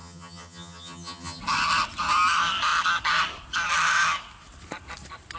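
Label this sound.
goose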